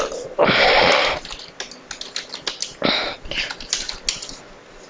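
Computer keyboard typing: scattered, irregular key clicks as a login and a command are typed. About a second in there is a louder breathy hiss lasting under a second, and a shorter one about three seconds in.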